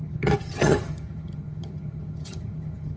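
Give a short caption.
Dry onion skin being peeled off by hand.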